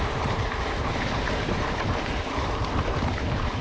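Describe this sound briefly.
Wind buffeting the microphone of a camera riding along on a mountain bike, a loud low rumble with scattered clicks and knocks.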